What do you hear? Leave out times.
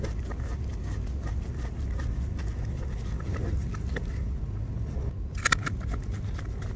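Screwdriver tip clicking and scraping in the slot of a small screw as a steel blade is screwed onto a cast-iron tobacco cutter, with light metal taps.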